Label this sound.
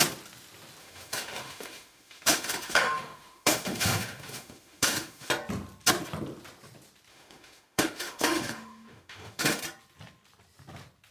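demolition tool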